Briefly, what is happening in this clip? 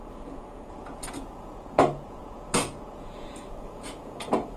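Leica CV5000 automated coverslipper running: a steady machine hum with irregular clicks and clacks from its moving mechanisms, some coming in quick clusters.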